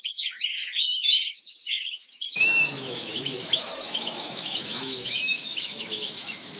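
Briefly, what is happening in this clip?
A flock of European goldfinches and other small cage finches chirping and singing together, a dense overlapping twitter of quick high calls and trills.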